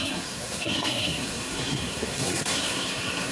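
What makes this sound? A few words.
vacuum cleaner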